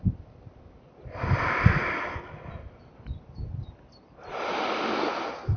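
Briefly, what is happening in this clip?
A woman breathing audibly into a close microphone.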